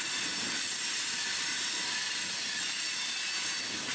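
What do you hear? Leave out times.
A freight train's cars rolling past close by, with a steady clatter of steel wheels on the rails. Thin, high-pitched squealing tones from the wheels ring above it throughout.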